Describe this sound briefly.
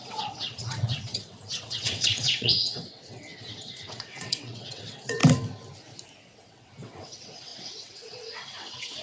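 Small songbirds chirping and trilling.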